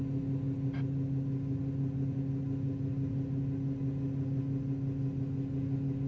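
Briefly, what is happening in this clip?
John Deere combine running, heard from inside the cab as a steady low hum while the unloading auger empties soybeans into a grain trailer.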